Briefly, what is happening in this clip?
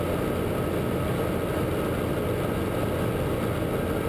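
Guimbal Cabri G2 helicopter's four-cylinder Lycoming piston engine and rotors running steadily at a constant setting, with a thin steady whine above the drone.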